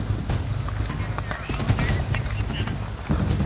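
Hoofbeats of an event horse galloping on grass turf, over a low steady rumble.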